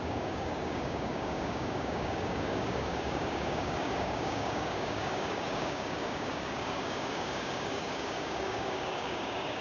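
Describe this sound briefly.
CAF/Mitsubishi Série 500 metro trains moving through an underground station.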